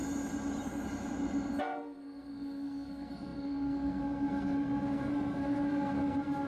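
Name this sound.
train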